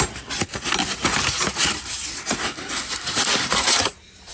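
Cardboard box of a new spin-on oil filter being opened by hand: the flaps are pulled and torn open and the filter slid out, a string of scrapes, crackles and knocks, loudest near the start.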